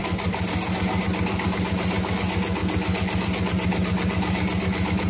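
Jack industrial lockstitch sewing machine running steadily, stitching in a fast, even rhythm as it topstitches a quilted fabric edge.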